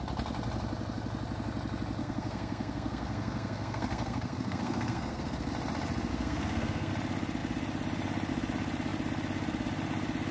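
Walk-behind tractor engine driving a rice threshing machine, running steadily with a fast even chugging while rice sheaves are fed into the threshing drum.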